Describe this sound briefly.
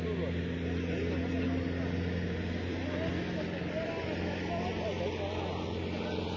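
A steady low motor hum, with indistinct voices over it.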